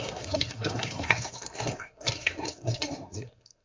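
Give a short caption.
Spinach pakoras deep-frying in hot oil in a kadhai on full flame: a dense, crackling sizzle.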